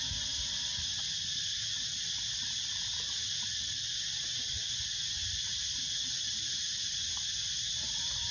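Steady, high-pitched chorus of forest insects, an unbroken drone, with faint low knocks underneath.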